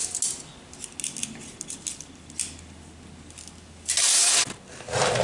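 Light metal clicks and taps of hand tools and brake line being handled, with a louder half-second clatter about four seconds in.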